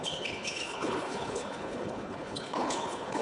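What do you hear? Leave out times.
Tennis ball struck by rackets and bouncing on an indoor hard court during a doubles rally.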